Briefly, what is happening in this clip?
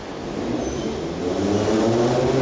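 Metro train pulling out of the station, its traction motors whining in a stack of tones that climb steadily in pitch as it speeds up, over the rumble of the wheels and growing louder throughout.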